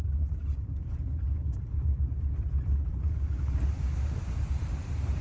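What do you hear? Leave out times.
Ram ProMaster camper van driving down a gravel road, heard from inside the cabin: a steady low rumble of engine and tyres.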